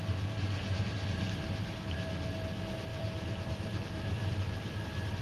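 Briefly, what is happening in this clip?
Steady low rumbling drone with faint held high tones above it, unchanging in loudness throughout.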